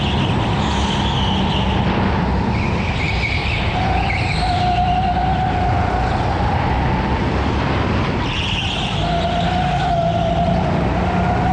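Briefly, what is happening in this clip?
Onboard sound of a racing go-kart lapping: the kart's motor runs steadily over a low rumble, its high whine dipping and rising again with speed through the corners.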